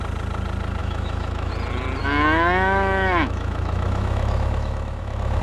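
A cow moos once, about two seconds in, a single call a little over a second long that rises and then falls in pitch, over a steady low engine hum.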